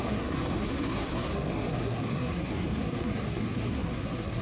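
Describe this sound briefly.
Sea waves breaking on the shore.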